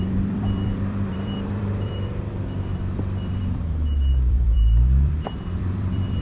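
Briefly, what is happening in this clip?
A vehicle's reversing alarm sounding evenly spaced high beeps over a low engine sound that keeps rising and falling in pitch.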